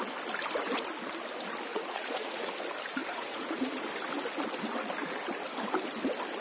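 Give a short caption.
River current rushing steadily around a person standing waist-deep in it.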